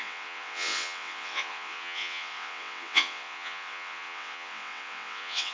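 A knife and fork scraping and clinking on a plate while cutting toast: a short scrape about half a second in, one sharp clink a little after two and a half seconds in, and a smaller clink near the end.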